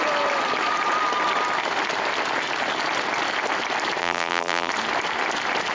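Crowd applauding steadily, with one long held shout over the first couple of seconds.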